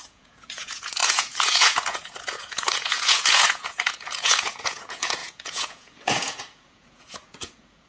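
A Panini Adrenalyn XL trading-card pack being torn open by hand, its wrapper crinkling and ripping in an uneven run of rustles for about six seconds. After that come only a few faint clicks as the cards are handled.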